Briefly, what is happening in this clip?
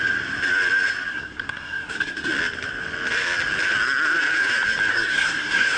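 2010 Husqvarna WR300 two-stroke dirt bike engine running hard along a dirt trail, its revs rising and falling through gears and corners.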